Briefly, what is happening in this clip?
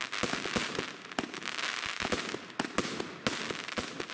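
Evolution Snowstorm 2.0 compound fireworks cake firing shot after shot.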